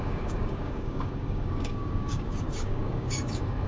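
Steady low engine drone heard inside a truck cab at low speed, with scattered small clicks and rattles from the cab.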